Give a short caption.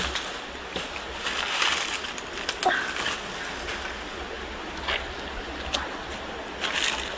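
Scattered crackles and rustles of footsteps on dry leaves and twigs.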